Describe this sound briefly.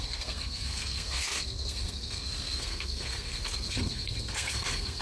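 Crickets chirring steadily at a high pitch, with a few sharp knocks of metal cookware on the stove.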